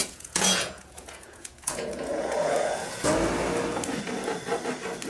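Forge blower running steadily, stepping up louder about two and a half seconds in, with a couple of light clicks near the start.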